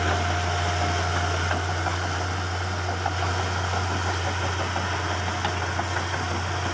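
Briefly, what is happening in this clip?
Diesel engine of a small crawler bulldozer running steadily as it pushes fill dirt, a continuous low engine hum with a steady higher tone above it.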